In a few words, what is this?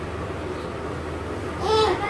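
child voice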